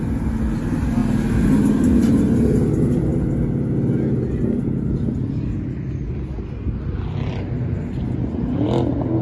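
Car engine running with a deep rumble, swelling about one to two seconds in, and a short rev near the end.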